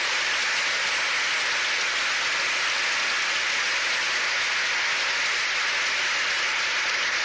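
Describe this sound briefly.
A large audience applauding: a dense, loud, steady wash of clapping with no separate claps standing out.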